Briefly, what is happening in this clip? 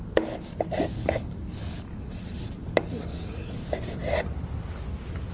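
Chalk scratching and tapping on a blackboard in short strokes as lines are drawn and a profile is shaded with hatching.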